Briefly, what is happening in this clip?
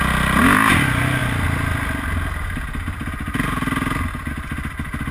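2008 Yamaha YZ450F's single-cylinder four-stroke engine running on a dirt trail, revs rising and falling with the throttle.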